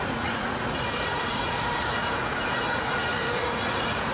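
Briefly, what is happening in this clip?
Twin-spindle CNC router cutting stair stringers from a wooden sheet, with its dust-extraction hoods pulling air. It makes a steady, loud rushing noise with a faint steady hum under it.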